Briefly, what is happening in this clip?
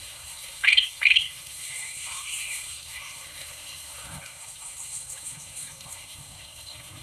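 Ruby-throated bulbul (kutilang emas) calling.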